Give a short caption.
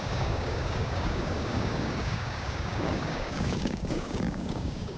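Whitewater rapids rushing around an inflatable paddleboard, with wind on the microphone.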